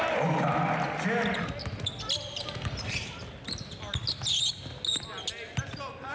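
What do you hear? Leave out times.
A basketball being dribbled on a hardwood court during live game play, with players' and spectators' voices in the gym.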